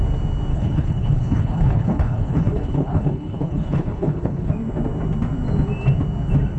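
R42 New York City subway car running on elevated track: a steady heavy rumble of steel wheels on rail, with frequent irregular clicks as the wheels cross rail joints and switches.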